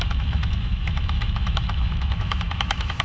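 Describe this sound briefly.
Wind buffeting the microphone of a helmet camera under an open parachute canopy: a steady low rumble of air, with irregular sharp ticks and flutters scattered through it.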